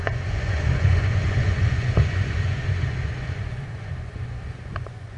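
Wind buffeting the microphone of a camera on a paraglider in flight: a steady low rumble that swells in the middle, with a few faint clicks.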